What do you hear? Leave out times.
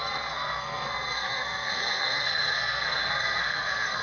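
Model Santa Fe FP45 diesel locomotive running along the track with a passenger car: a steady whir with rattle and scrape from its motor and wheels on the rails.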